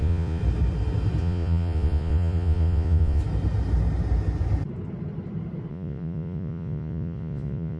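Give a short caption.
3D printer running.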